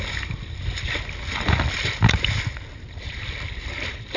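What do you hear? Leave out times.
Water rushing along the hull of a small sailboat under way, with wind on the microphone.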